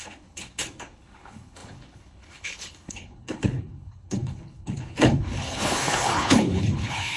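Clicks and knocks of aluminium box section being handled and fitted into a frame, then a red cordless Milwaukee power tool runs against the aluminium for about two and a half seconds near the end.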